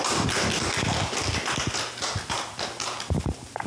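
Applause from a small group, a dense patter of hand claps that thins out and dies away near the end.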